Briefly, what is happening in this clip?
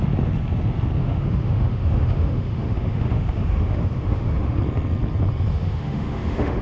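Vespa scooter being ridden along a road: its engine runs steadily under heavy wind rumble on the microphone.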